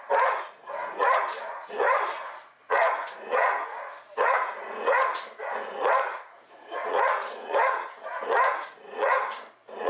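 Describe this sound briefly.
Airedale terrier barking continuously in quick, repeated barks with only brief pauses, mixed with his own recorded barking played back on the TV he is barking at.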